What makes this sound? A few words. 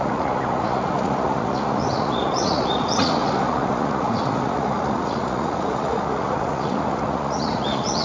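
bird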